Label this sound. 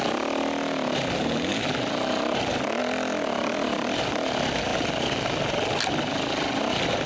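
motorcycle engine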